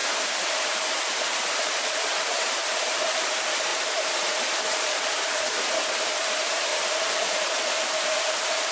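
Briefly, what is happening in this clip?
Steady, even rushing noise with a constant hum at one pitch underneath, unbroken throughout.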